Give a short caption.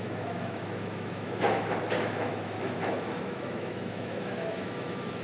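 A steady machine hum with scattered metal clanks.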